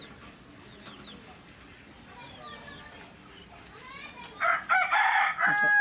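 A rooster crowing loudly, starting about three-quarters of the way in with a rough opening and ending on a long held note. Before it, faint short bird chirps.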